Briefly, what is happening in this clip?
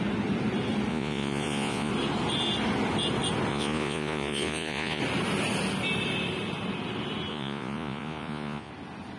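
Highway traffic passing close by.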